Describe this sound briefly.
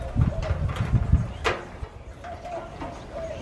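Birds chirping outdoors, with a few sharp knocks and clicks.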